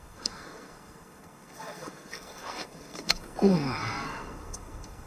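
Metal clicks and clinks of a steel body-grip trap and its wire being handled at the water's edge, with a short sound falling in pitch about three and a half seconds in.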